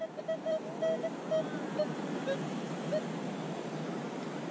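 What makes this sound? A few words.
metal detector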